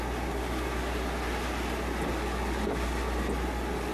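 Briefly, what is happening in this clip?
Harbour ambience beside moored fishing boats.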